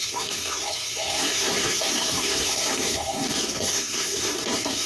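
Spices frying in hot coconut oil in a clay pot, a steady sizzle that grows louder about one and a half seconds in as a metal spoon stirs them, with a few sharp knocks of the spoon against the pot near the end.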